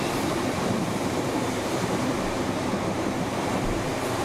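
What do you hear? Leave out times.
Steady running noise of a steam-hauled train heard from on board: the carriage rumbles and rattles on the rails.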